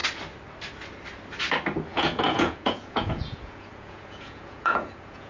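Wooden frame parts handled and fitted together on a workbench: a cluster of light wooden knocks and clicks about two seconds in, a dull thump, then one sharp click near the five-second mark.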